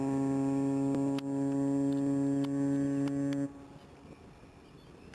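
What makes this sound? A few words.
ship horn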